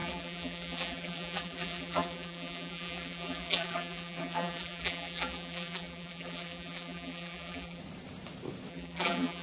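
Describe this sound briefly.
Paneer, onion and bell pepper pieces sizzling as they are sautéed on high flame in a stainless steel kadai, with a slotted metal spatula scraping and clicking against the pan as they are stirred.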